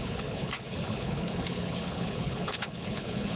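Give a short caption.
Large hailstones, some around 4 to 5 cm, banging on the body of a moving 4WD, about six sharp hits, over the steady noise of heavy rain and hail on the vehicle and its engine and road rumble, heard from inside the cabin.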